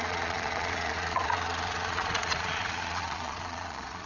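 2009 Mitsubishi Lancer's four-cylinder engine idling steadily, heard close at the engine bay, with a few light clicks around the middle; it grows somewhat quieter near the end.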